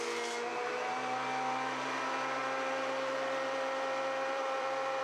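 Benchtop jointer running while a board's edge is passed over its cutterhead: a steady motor whine over a broad cutting hiss, the whine shifting pitch about half a second in, then fading out just after the end.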